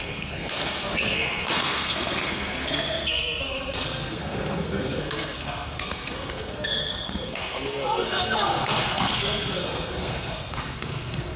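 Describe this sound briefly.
Badminton doubles rally: repeated sharp racket strikes on the shuttlecock, with short squeaks of shoes on the court floor between them.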